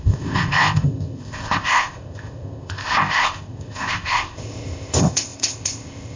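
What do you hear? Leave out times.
Kitchen prep sounds: a knife slicing and chopping raw pork on a wooden cutting board, with one sharp knock of the blade on the board.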